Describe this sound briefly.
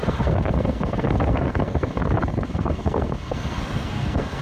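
Strong wind buffeting the microphone: a loud, gusty rumble with uneven thumps and surges throughout.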